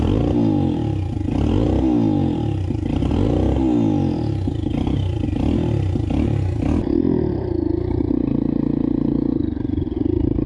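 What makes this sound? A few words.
motorcycle engine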